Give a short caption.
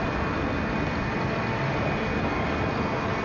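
Paratrooper fairground ride running: a loud, steady mechanical drone with a constant low hum.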